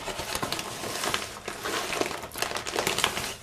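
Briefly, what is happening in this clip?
Roasted salted sunflower seeds being cracked open between the fingers: short, sharp shell cracks at intervals, several times.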